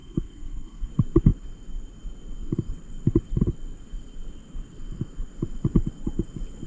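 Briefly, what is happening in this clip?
Irregular dull thumps knocking on the microphone, sometimes in quick clusters, over a steady high whine.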